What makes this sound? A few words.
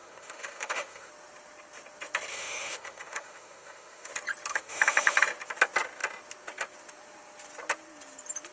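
cordless drill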